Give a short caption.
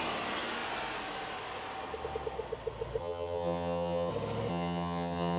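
Supercharged V8 of a 2014 Range Rover Sport driving slowly on a dirt trail.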